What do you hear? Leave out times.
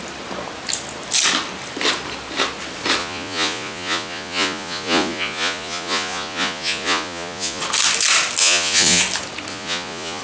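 Close-miked eating: fingers working rice and fish curry on a banana leaf with soft wet clicks.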